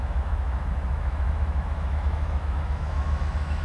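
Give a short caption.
Wind noise on the microphone, a steady low rumble.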